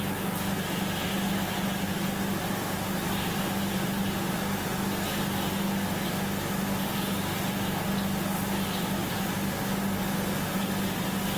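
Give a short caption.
Steady, loud mechanical drone of kitchen machinery, a constant low hum that does not change.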